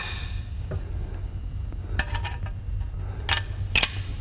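Sharp metal clicks and clinks of steel shotgun parts being handled and fitted together, as the action of a side-by-side shotgun is put back on its barrels to test the joint. There are a handful of separate clicks, with a short cluster about two seconds in, over a steady low hum.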